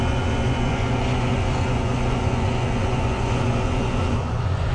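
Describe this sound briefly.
A motor vehicle engine running steadily with a deep hum.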